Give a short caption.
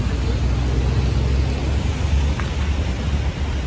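City street traffic on a rain-wet road: a steady low rumble of passing vehicles with the hiss of tyres on wet tarmac.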